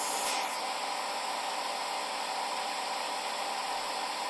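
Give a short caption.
Front-loading washing machine running with a steady whirring hum.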